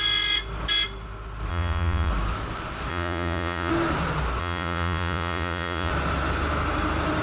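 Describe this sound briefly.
Engine and road noise heard from inside a moving bus.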